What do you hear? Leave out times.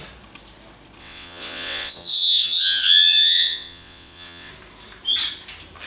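Green-cheeked conures calling.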